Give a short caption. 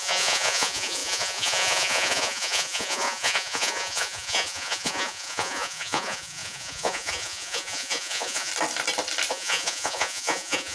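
Chopped onions, green chillies and curry leaves sizzling and crackling in hot oil and mustard seeds in a metal pot, stirred with a metal spoon: the first frying step of upma.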